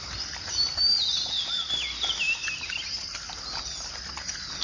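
A bird calling, a descending series of wavering notes from about a second in to about three seconds in, over a faint steady high hum and scattered faint ticks.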